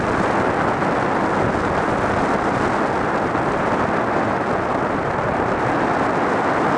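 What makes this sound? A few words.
wind noise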